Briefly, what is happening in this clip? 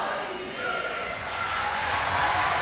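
A man calling out loudly in a chant, with a few sharp thumps.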